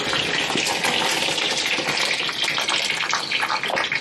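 Yellow mustard and poppy seeds pouring into a stainless steel mixer-grinder jar: a steady, dense patter of small seeds on metal.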